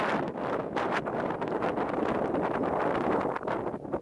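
Wind buffeting the microphone, a steady rough rumble, with a few short knocks about a second in.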